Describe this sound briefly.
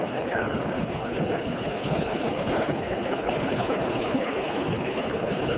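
R32 subway train running through a tunnel, heard from inside the lead car: a loud, steady rumble and rattle from the wheels and car body, with irregular clacks as the wheels cross rail joints.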